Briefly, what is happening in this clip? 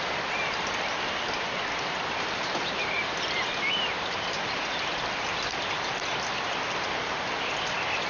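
Steady rain falling, a continuous even hiss with scattered drips, and short bird chirps now and then.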